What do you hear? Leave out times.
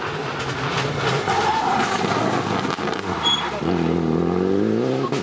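Citroën DS3 rally car coming through a gravel-strewn corner, its engine and tyres loud as it slides past.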